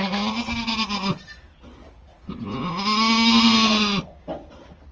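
Boer goat doe in labor crying out: two long, drawn-out bleats, the second, about two seconds in, louder, each rising and falling slightly in pitch.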